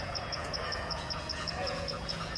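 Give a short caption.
An insect calling steadily in the forest.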